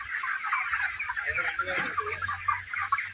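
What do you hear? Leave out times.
A large flock of broiler chickens cheeping and chirping all at once in a dense, unbroken chorus, with a few lower calls standing out now and then.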